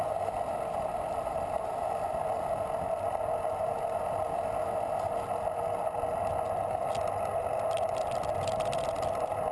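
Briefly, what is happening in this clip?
Steady drone of wind and tyre noise from a bicycle rolling along an asphalt road.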